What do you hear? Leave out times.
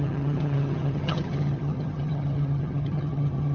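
Caterpillar C13 ACERT diesel engine of a 2007 MCI D4500CL coach, heard from inside the bus, running with a steady low drone while the bus is under way.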